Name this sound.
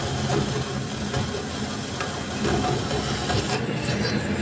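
metal tubing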